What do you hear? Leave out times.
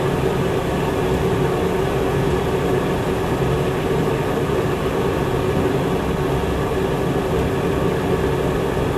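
Glass electric kettle heating water, a steady rushing noise as bubbles form on the bottom before the water comes to the boil.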